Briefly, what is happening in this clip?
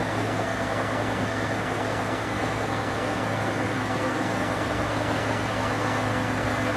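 Diesel engine of a Mercedes-Benz fire aerial ladder truck running steadily with a low hum.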